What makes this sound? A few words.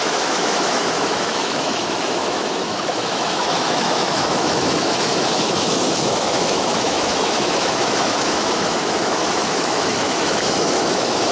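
ocean waves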